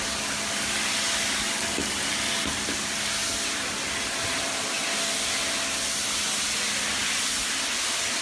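Steady outdoor hiss with a faint low hum under it, and two short knocks about one and a half and two seconds in.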